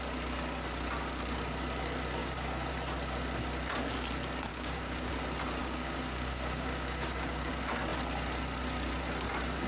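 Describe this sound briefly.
SuperSplit kinetic log splitter's small gas engine running steadily.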